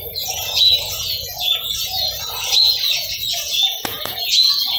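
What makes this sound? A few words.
bird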